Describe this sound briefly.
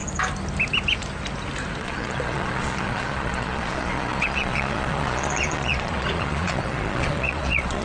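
Ducklings peeping.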